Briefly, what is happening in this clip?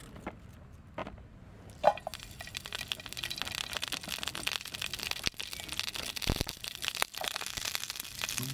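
Shredded cabbage and vegetables dropped into a hot pot.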